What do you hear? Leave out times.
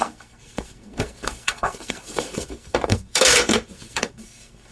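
Cardboard trading-card box and cards being handled: scattered clicks and taps.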